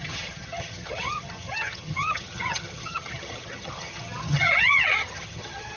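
Newborn Jack Russell puppies squeaking and whimpering: a string of short, high squeaks that rise and fall, with a louder cry about four and a half seconds in and another near the end.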